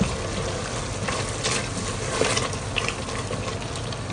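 Silicone spatula stirring and scraping a thick, creamy tomato gravy around a stainless steel pressure cooker, with irregular wet strokes and scrapes.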